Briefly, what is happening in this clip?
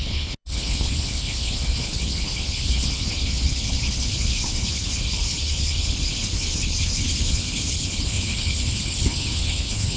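Dense chorus of cicadas in the trees, a steady, loud, high-pitched buzzing hiss with fine pulsing.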